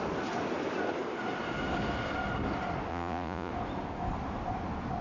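A Japanese level-crossing warning bell rings about twice a second while a 381-series limited express train runs past at speed. The train's rumble grows heavier about one and a half seconds in.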